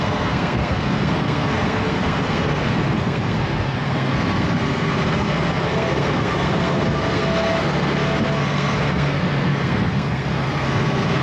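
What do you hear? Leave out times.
Motorcycle engine running steadily at cruising speed, heard from the rider's own bike, under a constant rush of wind and road noise.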